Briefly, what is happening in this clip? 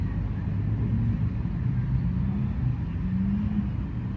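Road traffic noise: a steady low rumble of passing cars.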